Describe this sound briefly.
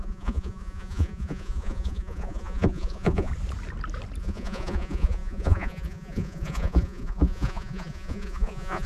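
Kayak paddle strokes dipping and splashing in calm sea water, with water rushing along the hull and wind on the microphone.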